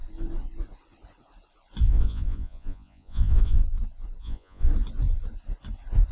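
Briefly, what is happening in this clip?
Computer mouse clicking irregularly, again and again, with low rumbling as the mouse is pushed around, during clone-stamp retouching.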